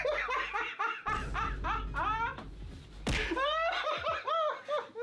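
Men laughing hard, in rapid pitched ha-ha pulses: one bout over the first two and a half seconds, then a second starting a little after three seconds.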